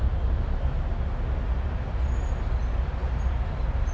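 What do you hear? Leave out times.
Steady low rumble of road traffic with outdoor noise.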